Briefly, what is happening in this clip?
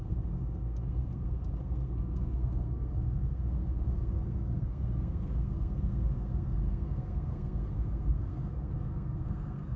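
Steady low rumble of a car driving at road speed, heard from inside the cabin: tyre and engine noise.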